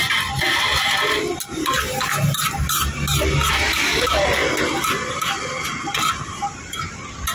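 Steel spatula scraping and clicking repeatedly on a flat iron tawa as a chickpea chaat mixture is stirred and chopped.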